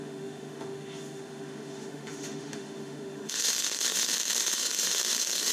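MIG welder humming, with a few faint clicks; about three and a half seconds in, the welding arc is struck and hisses and crackles steadily for about two seconds before it stops suddenly and the hum carries on.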